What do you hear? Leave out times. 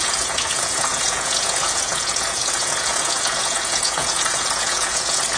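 Water gushing steadily into the tub of a Brastemp Ative 11 kg top-load washing machine as it fills, heard directly through the open lid.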